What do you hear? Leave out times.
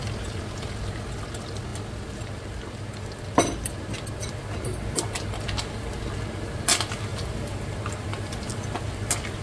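Smoked fish frying in sunflower oil in a non-stick pan: a steady sizzle with scattered sharp clicks and taps, over a steady low hum.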